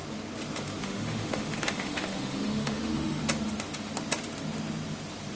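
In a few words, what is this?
metal probes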